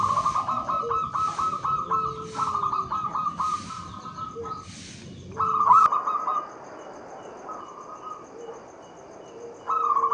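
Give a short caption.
Zebra dove (perkutut) cooing: repeated bouts of rapid trilled coos, some ending in short falling notes.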